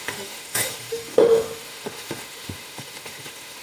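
Chopped onions sizzling in hot oil in a steel pot, with a metal spoon knocking and scraping against the pot a few times, the loudest knocks in the first second and a half.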